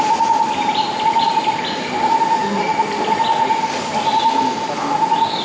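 Forest ambience: a steady high hum on one pitch, with a handful of short bird chirps scattered through it.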